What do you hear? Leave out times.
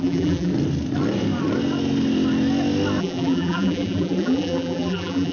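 Ducati Monster's L-twin engine revving on and off the throttle, its pitch wavering up and down the whole time.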